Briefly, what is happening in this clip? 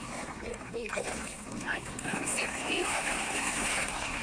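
A person splashing in waist-deep water, dropping in and thrashing.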